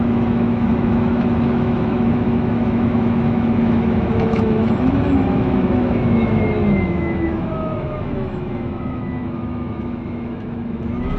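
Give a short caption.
Scania N230UD Omnidekka double-decker bus heard from inside the passenger saloon: its 9.3-litre five-cylinder diesel engine pulls and changes gear, the pitch climbing and dropping several times.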